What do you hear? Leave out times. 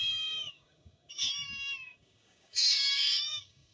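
Kitten meowing.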